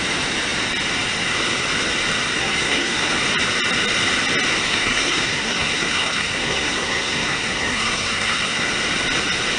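Waterfall pouring into a churning plunge pool, a steady even rush of white water with no let-up.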